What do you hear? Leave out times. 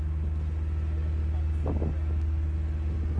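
Boat engine running with a steady deep drone.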